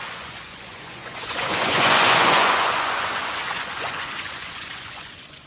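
Sea wave surging in, swelling about one and a half seconds in and then slowly washing back out. Near the end it cuts abruptly to a steadier, duller rush of surf.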